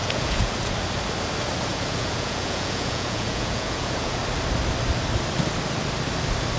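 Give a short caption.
Steady outdoor background of wind and rustling leaves, with a few faint ticks.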